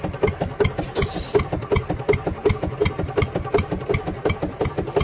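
Steady engine chugging with even knocks at about six a second: the running sound of a miniature RC two-wheel walking tractor.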